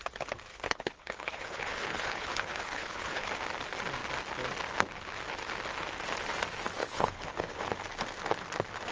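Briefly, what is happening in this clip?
Rain pattering on a surface.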